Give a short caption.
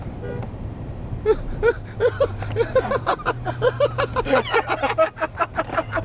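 People laughing inside a pickup truck's cab over the steady low hum of the truck's engine.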